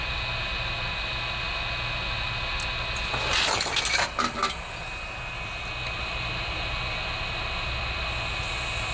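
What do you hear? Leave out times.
Steady whir of workbench soldering equipment with a thin high whine.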